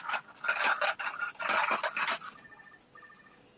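Clicks and clatter of plastic hair clips being picked through and handled, with a sharp clack a little under one and a half seconds in.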